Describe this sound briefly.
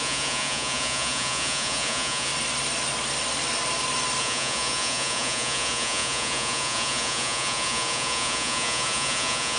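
Large band sawmill running steadily.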